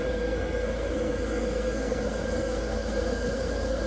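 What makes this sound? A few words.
machine hum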